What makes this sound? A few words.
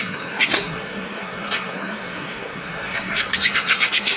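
animal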